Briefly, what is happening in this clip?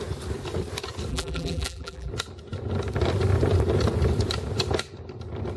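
Footsteps and rustling handling noise from a person walking while carrying a handheld camera, with many small knocks and scuffs.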